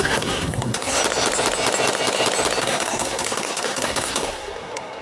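Daniel Defense Mark 18 short-barreled 5.56 AR-15 with a 10.3-inch barrel firing a rapid, evenly spaced string of shots, about six a second, for about three and a half seconds as the magazine is emptied.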